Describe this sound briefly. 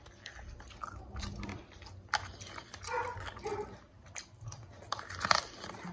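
Close mouth sounds of a man chewing a forkful of mac and cheese: many small, irregular wet clicks and smacks.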